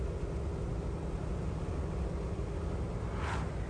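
Steady road and wind noise of a truck driving at highway speed, heard from the cab, with a brief whoosh about three and a half seconds in.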